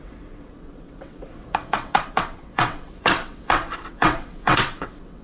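A Mul-T-Lock cylinder being worked apart by hand: about ten sharp metallic taps and clicks with a short ring, starting about one and a half seconds in and coming unevenly, roughly two a second.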